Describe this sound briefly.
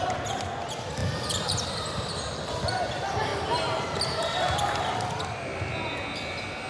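A basketball bouncing on a hardwood gym floor during play, among the voices of players and spectators, echoing in a large gym.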